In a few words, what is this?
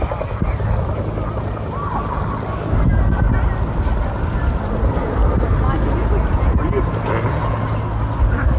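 wind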